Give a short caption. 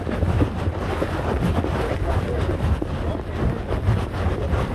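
A horse walking on a trail: hooves, tack and movement noise, with wind and rustling on the microphone.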